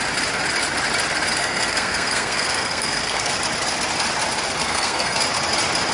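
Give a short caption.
24-spindle wire braiding machine running: a steady, rapid mechanical rattle from the wire carriers circling the hose core.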